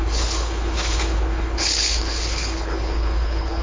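Small geared servo motor (LEGO Mindstorms NXT type) under proportional position control, whirring in short hissy bursts as it swings to its 90-degree setpoint, the loudest burst about two seconds in. A thin high whine follows as it holds position, over a steady low hum.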